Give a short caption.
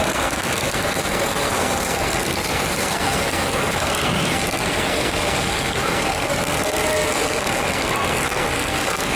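Steady hiss and splash of a thin water jet hitting wet concrete and a two-wheeled self-balancing scooter.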